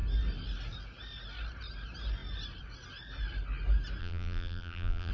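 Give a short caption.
A flock of geese calling continuously, many short honking calls overlapping, with an uneven low rumble of wind on the microphone.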